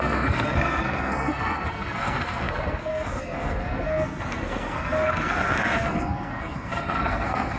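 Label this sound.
beeper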